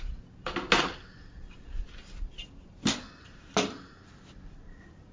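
Wooden-framed queen excluders knocking against the wooden hive boxes and roof as they are lifted off and set down: a few sharp wooden knocks, the loudest about half a second in and two more around two and a half and three and a half seconds in.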